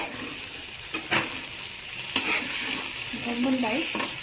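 Vegetables sizzling in hot oil in a frying pan while a spatula stirs them. A few sharp knocks and scrapes of the spatula against the pan stand out, the loudest about a second and a half and two seconds in.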